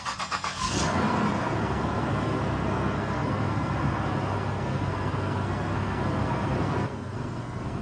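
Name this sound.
SUV engine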